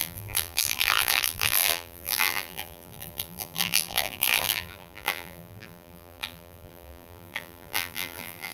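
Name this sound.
plastic wrapper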